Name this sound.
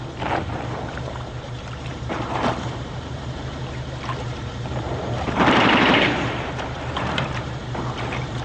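wading water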